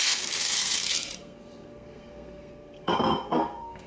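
Dry, broken lasagna noodles sliding and clattering out of a bowl into a slow cooker, a dense rattle for about the first second and a half. A couple of short knocks near the end.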